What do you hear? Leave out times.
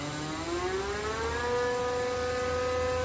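Hydraulic test stand running a Rexroth A4VG125 axial piston pump, a steady whine of several tones.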